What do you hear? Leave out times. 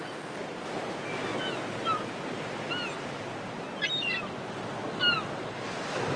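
Surf washing steadily on a shore.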